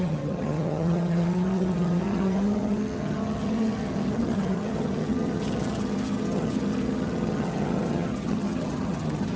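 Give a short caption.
Rallycross race car's engine at full race pace, revving hard with its pitch dropping and climbing again several times as the driver lifts, brakes and accelerates through corners.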